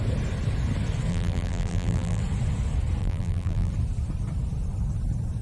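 Wind buffeting the action camera's microphone over the wash of surf on the shore: a steady low rumble.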